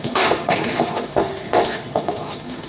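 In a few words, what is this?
spatula stirring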